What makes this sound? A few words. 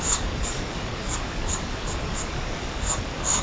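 pencil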